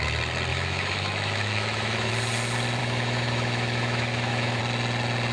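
IFA L60 4x4 trial truck's diesel engine running as the truck crawls along a steep slope. The revs waver in the first second or so, then hold steady.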